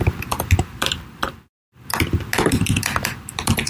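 Typing on a computer keyboard: a run of quick key clicks, a pause of about half a second near the middle, then another run of keystrokes.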